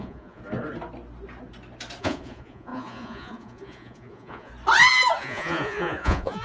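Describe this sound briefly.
A few light knocks.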